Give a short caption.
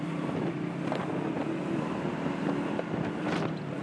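Motorbike engine running steadily under way, with road noise.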